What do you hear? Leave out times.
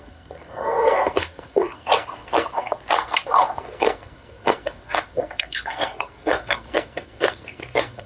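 Close-miked eating sounds: a person chewing and biting food.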